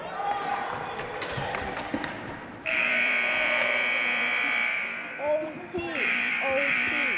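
Arena scoreboard buzzer sounding two long blasts, the first about two seconds and the second about a second and a half, with the game clock run down to zero: the end of the period. Before the buzzer, the ball and sticks clatter on the hard gym floor, and players' voices call out between the blasts.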